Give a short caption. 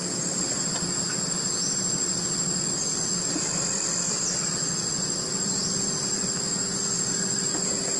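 Steady high-pitched drone of an insect chorus, holding two pitches.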